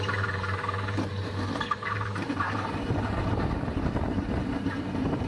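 Two-stroke snowmobile engine running steadily while riding a snowy trail, with the scraping hiss of skis and track on the snow.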